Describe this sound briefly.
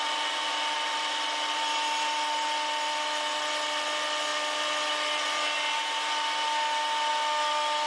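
Horizontal spindle of a shop-built CNC router running at speed with a steady whine.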